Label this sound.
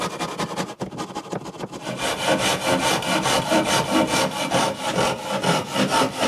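handsaw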